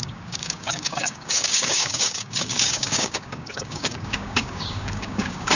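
Clattering and rattling of a flatscreen TV's sheet-metal chassis and plastic parts being handled and pulled apart, a dense run of clicks and knocks with loose metal bits jingling.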